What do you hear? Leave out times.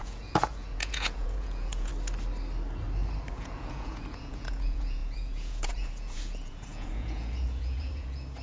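Drawing tools working on paper on a wooden bench: taps and short scratches as a pencil line is ruled and the compass is handled.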